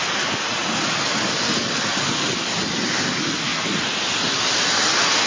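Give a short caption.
Tram wheels squealing on curved track, a thin high squeal that comes and goes, over a steady hiss of wet street traffic.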